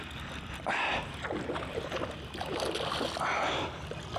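A hooked bass splashing at the water's surface: two short splashes, the first about a second in and the louder of the two, the second a little past three seconds in.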